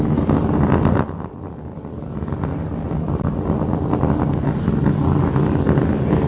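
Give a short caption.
Starship SN15's three Raptor rocket engines burning during ascent: a steady, deep rumbling noise.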